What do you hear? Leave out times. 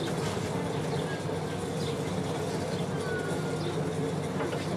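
Steady low hum with a few faint, short clicks, from work on the screwed-down plastic back cover of a CRT television.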